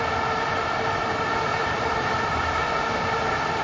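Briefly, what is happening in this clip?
Stadium crowd noise with a steady drone of several held tones over it, unchanging throughout.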